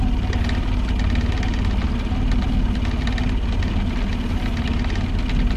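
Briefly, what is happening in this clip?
Boat's outboard motor running steadily at low trolling speed.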